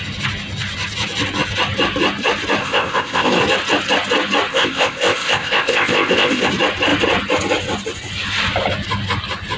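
Pencil lead scratching on paper in rapid, even back-and-forth sketching strokes, loudest in the middle of the stretch and easing off about seven and a half seconds in.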